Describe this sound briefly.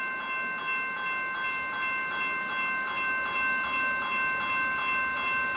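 Rails ringing with several steady high tones that grow louder as a freight train approaches.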